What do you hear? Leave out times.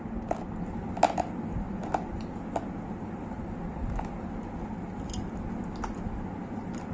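Dry gray clay crunching as it is chewed.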